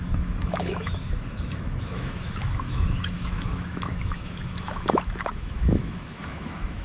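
Water lapping and dripping against the hull of a fishing kayak, with a few small splashes and knocks.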